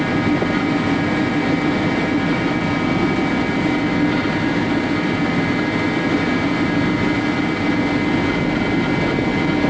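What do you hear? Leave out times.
Helicopter in cruising flight, heard from inside the cabin: a loud, steady drone of rotor and engine with a constant high whine on top.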